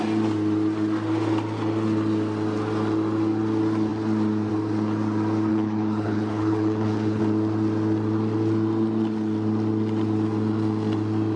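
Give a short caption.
Makita DLM382 cordless lawn mower running steadily as it is pushed across grass: a constant-pitch hum from the motor and blade over the rush of grass being cut.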